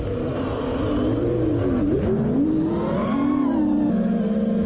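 Armattan Rooster FPV quadcopter's motors whining, the pitch rising and falling with throttle, settling into a steady lower hum near the end, then cutting off abruptly as the motors stop.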